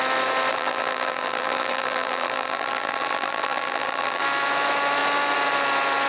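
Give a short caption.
RC plane's motor and propeller, picked up by the onboard camera, making a steady whine.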